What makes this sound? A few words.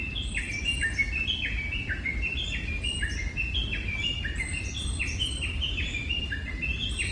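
bird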